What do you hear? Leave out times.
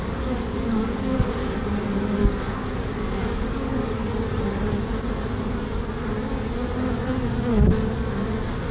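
Honeybees buzzing at a busy hive entrance: a steady hum of many bees, with a few louder buzzes as single bees fly close past.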